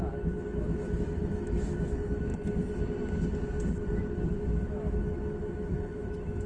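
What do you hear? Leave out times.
Jet airliner cabin noise while taxiing after landing: the engines' steady hum over a constant low rumble, heard from inside the cabin.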